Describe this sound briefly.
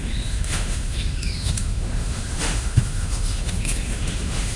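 Outdoor ambience: faint bird chirps over a steady low rumble, with a few sharp handling clicks and knocks.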